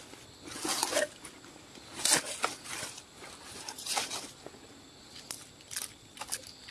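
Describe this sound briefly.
Scattered rustles, clicks and crunchy scrapes of hands working a bamboo trap on dry leaf litter.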